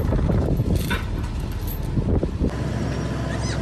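Steel chains rattling and heavy metal clanking as a broken excavator undercarriage frame hangs from an excavator bucket, over a steady low diesel engine drone. The clatter stops abruptly about two-thirds of the way in, leaving the engine running.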